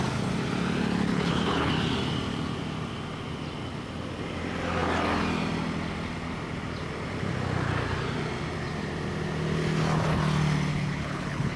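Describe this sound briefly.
Traffic passing close by on a two-lane road: several motorcycles go past one after another, each swelling and fading.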